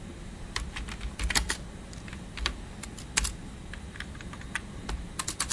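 Typing on a computer keyboard: faint, irregular key clicks, with a quick run of several keystrokes near the end.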